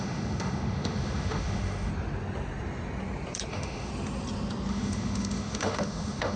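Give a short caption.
A steady low motor hum over a low rumble, broken by a few sharp clicks.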